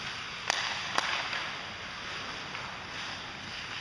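Two sharp hockey stick-and-puck cracks about half a second apart during ice hockey play, over the steady hiss of the rink.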